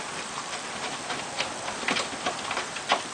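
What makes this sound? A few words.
bolt handling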